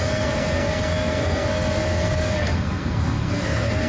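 Steady background machine hum with a thin, steady whine; the whine cuts out briefly about three seconds in.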